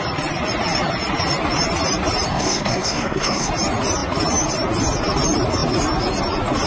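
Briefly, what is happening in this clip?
Great tit nestlings begging in the nest: a continuous high-pitched chorus of rapid, overlapping cheeping calls.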